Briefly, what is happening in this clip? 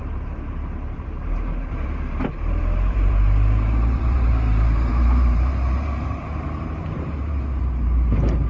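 Sixth-generation teak-bodied Hong Kong double-deck tram running along its street tracks, heard from inside.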